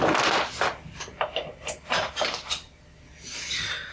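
Power cable being handled and plugged into a tabletop power outlet: a cluster of clicks and rattles in the first second, then a few lighter taps around two seconds in.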